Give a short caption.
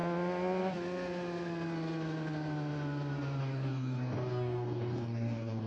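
Benelli 300 parallel-twin engine running loud through an aftermarket IXIL exhaust, with a smooth note much like an inline four.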